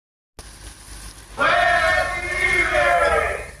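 Recorded voices giving one long whooping cry that slides down in pitch for about two seconds, played back through a hi-fi loudspeaker. It starts about one and a half seconds in, after a brief silence and faint hiss.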